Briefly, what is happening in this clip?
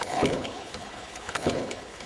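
Kickstart mechanism of a Honda Z50 engine, cycled by hand with the side cover off.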